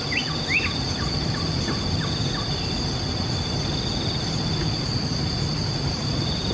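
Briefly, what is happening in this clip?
Steady high-pitched insect chorus of crickets or cicadas.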